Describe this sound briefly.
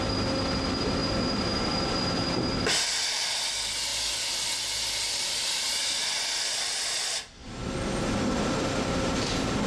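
Toshiba BTD13 CNC horizontal boring mill running: a loud, steady machine drone with a high whine.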